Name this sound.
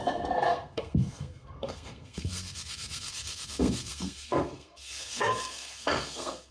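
scraping walnuts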